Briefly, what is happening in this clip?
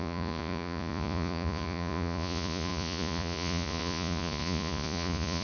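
Narrow-gauge railway carriage rolling out of a station, heard from its open end platform: a steady rumble of wheels on the rails that slowly grows louder.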